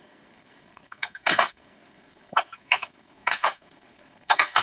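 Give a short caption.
Computer keyboard being typed on: short, irregular bursts of key clicks with gaps between them.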